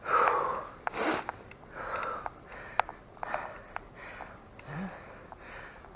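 A cyclist panting hard from exertion, with rhythmic heavy breaths coming more than once a second, and faint sharp clicks in between.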